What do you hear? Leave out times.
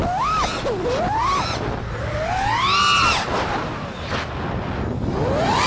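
FPV freestyle quadcopter's brushless motors whining, the pitch sweeping up and down over and over as the throttle is punched and cut.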